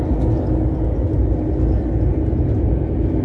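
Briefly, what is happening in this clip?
Steady low rumble of a passenger train running along the track, heard from inside the carriage.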